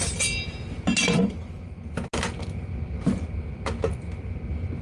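A few knocks and light clatters as a stainless steel tray and vegetables are handled and set on a wooden chopping board, starting with a short metallic clink that rings briefly. The loudest knock comes about a second in.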